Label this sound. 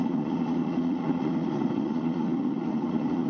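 gas burner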